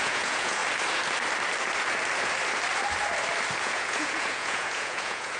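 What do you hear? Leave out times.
Audience applauding, with a few whoops.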